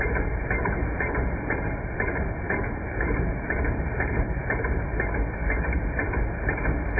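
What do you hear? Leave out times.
Carette 105/5 tin toy steam engine running, turning its string-belt drive and a tin sawyer figure.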